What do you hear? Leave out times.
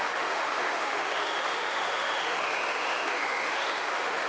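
A crowd applauding.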